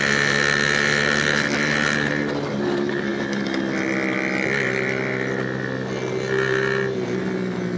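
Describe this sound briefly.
Infinity 150cc motorcycle engine under way.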